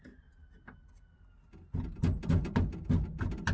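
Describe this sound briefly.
Old window-frame clips being prised out of a Fiat 126 BIS door's window channel by hand: several sharp snaps, and two spells of rapid scraping and rattling.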